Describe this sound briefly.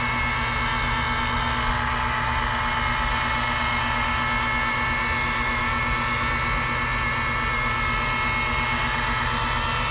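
Makita rotary polisher running steadily with a steady whine, its foam pad buffing polish into a yacht hull.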